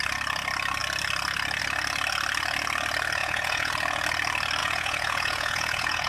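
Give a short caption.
Tractor diesel engine running steadily under load, driving a wheat thresher, with the thresher's drum and fan running as one continuous mechanical noise.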